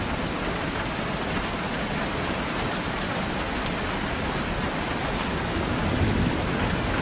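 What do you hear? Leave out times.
Steady rain falling.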